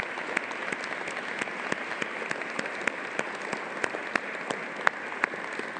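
Congregation applauding steadily, many hands clapping, for the gardeners standing to be recognised.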